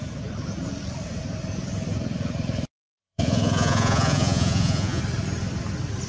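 Steady rumble of motor traffic. About three seconds in the sound cuts out completely for a moment, then a motor vehicle passes close, growing louder for about a second before fading away.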